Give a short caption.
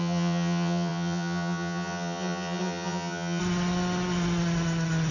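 Small two-stroke engine of a gas Go-ped scooter running hard at steady high revs while riding.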